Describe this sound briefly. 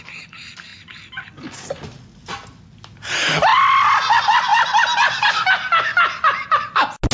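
A man laughing hard.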